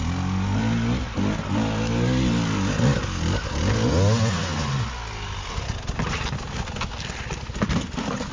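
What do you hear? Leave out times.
Enduro motorcycle engine revving up and down repeatedly under load.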